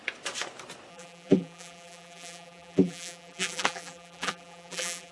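Handling noise: paper rustling and crinkling in the hands, with clicks, and two dull thumps on the table about a second and a half apart.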